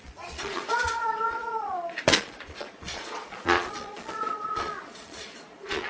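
A long high-pitched wordless call that falls in pitch at its end, a sharp click, then a second, shorter call.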